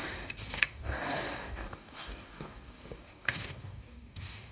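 Rustling and handling noise from a phone being carried by hand, with two sharp clicks, one about a second in and one past three seconds in, and a short hiss of rustling near the end.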